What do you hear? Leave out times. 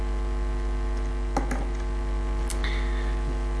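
Steady electrical mains hum in the recording.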